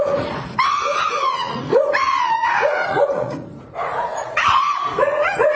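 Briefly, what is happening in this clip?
A Shiba Inu in a cone collar letting out a series of long, wavering, high-pitched cries, four in a row.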